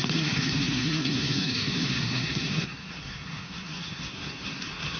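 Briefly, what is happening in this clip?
A TrackMaster 2 Salty battery-powered toy train engine runs along plastic track with a steady whirring hum from its small electric motor, along with light clicking throughout.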